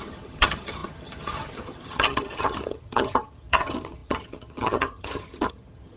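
Metal tongs shifting hollow charcoal briquettes about in a rusty steel brazier: an irregular string of hard clinks and knocks of charcoal against charcoal and the metal box, stopping near the end.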